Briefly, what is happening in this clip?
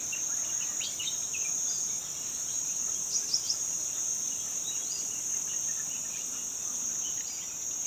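A steady, high-pitched drone of insects, faint overall.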